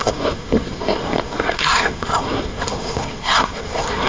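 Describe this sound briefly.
A person chewing powdery chunk ice: continuous irregular crunching, with a few louder, sharper cracks scattered through.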